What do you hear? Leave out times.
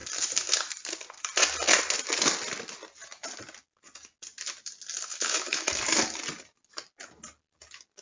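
Foil trading-card packs being torn open and their wrappers crinkled, one pack after another.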